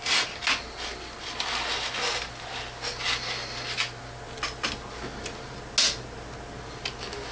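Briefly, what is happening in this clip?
Plastic snaps of a 13-inch plastic MacBook's LCD bezel clicking loose one at a time as a small flat-blade screwdriver pries along the edge, with faint scraping of the blade against the plastic between the clicks.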